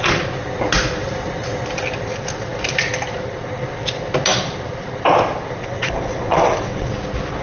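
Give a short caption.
Dishes and cutlery clinking and knocking during a meal.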